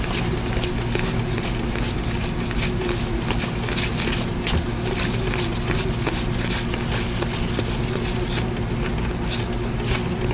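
Trading cards being thumbed through by hand, each card sliding off the stack with a soft, irregular click, over a steady low electrical hum.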